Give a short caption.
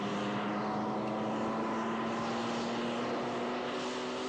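Sports car engines running hard in a chase, their pitch climbing steadily as they accelerate.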